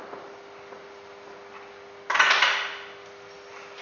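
A felt-tip marker scratching briefly on flipchart paper, then a louder, brief scraping rustle a little over two seconds in, over a steady faint hum.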